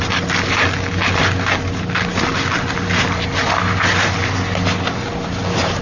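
A folded paint-by-numbers canvas being unfolded and smoothed flat by hand: irregular soft rustles and brushes of the cloth. A steady low hum runs underneath.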